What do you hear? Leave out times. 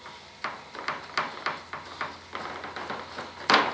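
Gloved hands working fiberglass cloth into a mold with a hand tool: irregular taps, dabs and rustles of cloth and sheeting.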